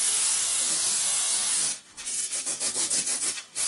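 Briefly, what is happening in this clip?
Gravity-feed automotive paint spray gun hissing as compressed air sprays primer filler.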